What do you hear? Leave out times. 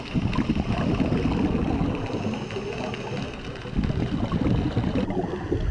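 Scuba diver breathing through a regulator underwater.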